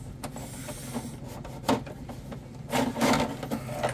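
Hands handling a brass stuffing tube at a workbench: light rubbing and small clicks, with one sharper click about two seconds in and a short rustle near the end.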